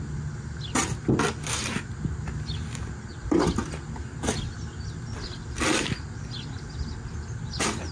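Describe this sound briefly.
Two shovels scooping loose sawdust and tossing it into a tractor's steel front-loader bucket.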